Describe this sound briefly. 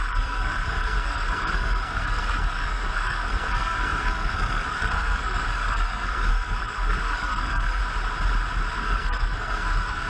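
Motorcycle cruising at steady highway speed: constant wind rush over the camera's microphone mixed with the engine's even drone, with no change in speed or gear.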